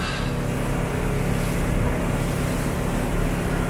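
Fishing boat's engine running steadily under way at speed, with the rush of wake water and wind.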